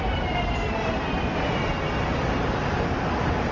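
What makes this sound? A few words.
subway train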